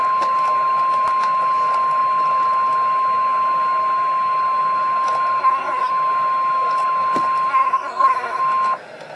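Weather-alert warning tone, the single steady 1050 Hz alarm tone of NOAA Weather Radio, played through a radio speaker. It is held for about nine seconds and cuts off abruptly near the end. It signals that a warning broadcast follows, here a severe thunderstorm warning.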